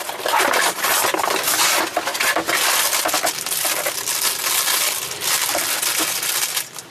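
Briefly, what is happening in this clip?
Cardboard radiator packaging being opened and handled: flaps and an inner box scraping, sliding and knocking.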